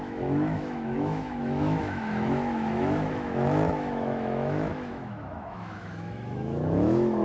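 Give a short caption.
A car's engine revving up and down while its tyres squeal and skid through donuts, the engine pitch rising and falling throughout.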